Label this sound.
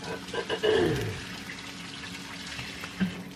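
faucet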